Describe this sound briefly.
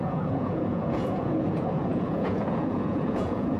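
Engelberg–Gerschni funicular car running uphill on its track: a steady rumble with a few faint clicks now and then.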